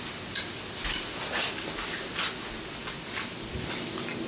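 A few faint, irregular clicks and light taps over a steady room hiss.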